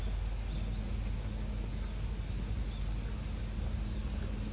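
Outdoor ambience: a steady low hum under even background noise, with a few faint, short, high bird chirps.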